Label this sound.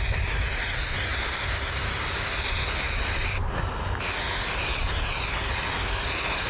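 spray adhesive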